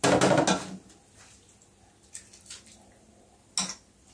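Soup being ladled from an enamel pot: faint small ticks and liquid sounds, with one sharp clink of the metal ladle near the end. A brief spoken remark comes at the start.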